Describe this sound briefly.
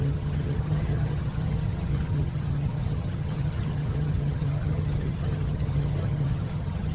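Three Mercury Verado 600 hp V12 outboards running at low speed under joystick control.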